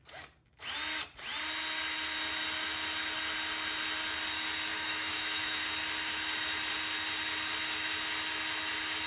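Electric drill boring a hole through the end of a camera stabilizer handle with a twist bit: a short burst about half a second in, then the drill running at a constant speed with a steady whine.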